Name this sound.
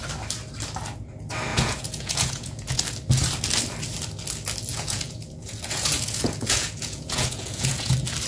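plastic packaging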